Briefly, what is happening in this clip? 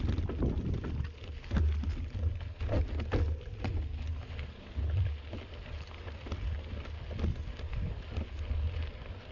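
Mountain bike ridden over a dirt singletrack: steady low wind rumble on the microphone with frequent rattles and clicks from the bike and its tyres on the trail.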